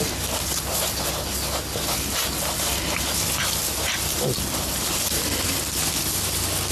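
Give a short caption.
Three-week-old piglets rooting and nibbling in grass, with soft short grunts among scattered clicks and rustles.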